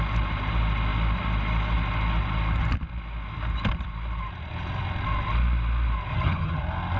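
Sport motorcycle engine idling steadily, heard close up from a camera mounted on the bike, with a sharp knock about two and a half seconds in and a slight rise in pitch near the end.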